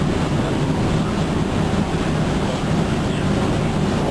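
Northstar commuter train running along the line, heard from inside the car: a steady rumble and rush of wheels on rail and moving air, with no change in level.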